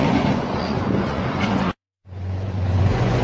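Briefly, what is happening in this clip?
Heavy diesel trucks running along a road, heard in three stretches, each broken off by a moment of silence.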